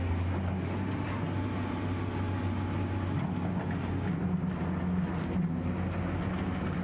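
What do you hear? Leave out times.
Volvo crawler excavator's diesel engine running steadily at working speed as the arm and bucket dig, with a few short knocks and scrapes from the bucket in soil and stones.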